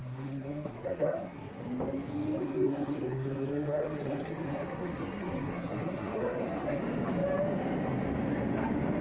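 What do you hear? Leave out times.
Chiba New Town Railway 9000 series electric train heard from inside the car.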